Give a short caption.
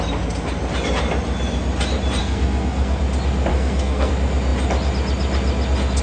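N scale model trains running on the layout.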